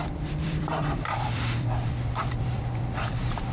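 Spatula scraping and knocking against a camping cook pot as burger meat fries in it, in a series of short irregular strokes. A steady low hum runs underneath and drops in pitch about a second in.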